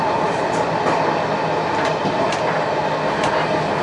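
Passenger train running, heard from inside a sleeper compartment: a steady rumble of wheels on track with a faint constant hum and a few light clicks.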